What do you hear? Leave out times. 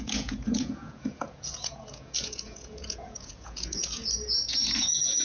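Birds calling.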